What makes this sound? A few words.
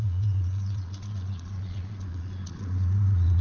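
lighter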